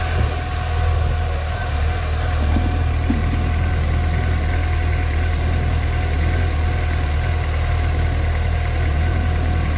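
Suzuki GSX-S750's inline-four engine idling steadily with the motorcycle stopped.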